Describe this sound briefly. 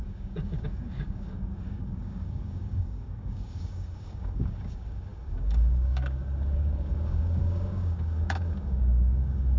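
Car cabin noise while driving slowly: a low engine and road rumble that swells and eases several times, with a few light clicks.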